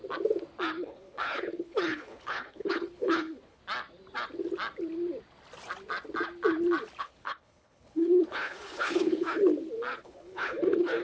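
Pigeons cooing with ducks quacking, many short calls following one another quickly, with a brief lull about two-thirds of the way through.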